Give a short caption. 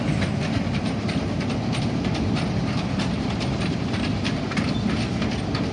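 Hitachi Zaxis 210F amphibious excavator travelling on its pontoon tracks: the diesel engine runs steadily under a dense, continuous clatter of the track chains and cleats.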